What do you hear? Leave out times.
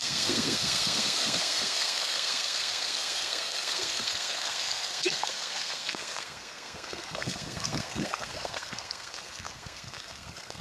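Shallow sea water lapping and sloshing at the shore as a dog wades through it. There are a few sharp clicks.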